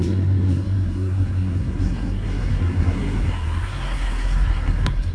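Steady low engine drone from a motor vehicle running. There is a sharp click about five seconds in, and the drone cuts off suddenly just before the end.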